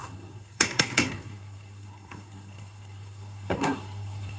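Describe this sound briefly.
Metal spoon scraping and clanking against a steel kadai while stirring chicken curry, which sizzles and simmers in the pan.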